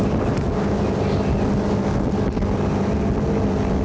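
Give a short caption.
Motorboat engine running steadily under way, a constant hum with wind on the microphone.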